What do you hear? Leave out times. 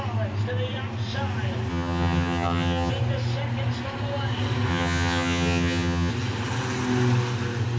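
A pack of Six Shooters-class short-track stock cars racing around the oval, engines running hard together, with cars passing by again and again. A loudspeaker voice carries indistinctly over the engines.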